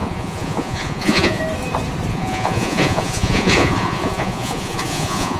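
Inside a JR West 207 series 1000 commuter train: a steady hum with scattered clicks and rattles, and one sharp knock about three and a half seconds in.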